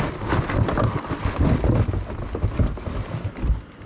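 Cardboard shipping box being handled: the flaps are pulled open and a heavy boxed airsoft gun is slid out against the cardboard, giving a run of irregular thumps, scrapes and rustles.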